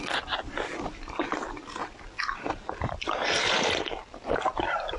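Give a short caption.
Close-miked eating sounds: wet mouth clicks, smacks and chewing as green filling is sucked out of a glass test tube.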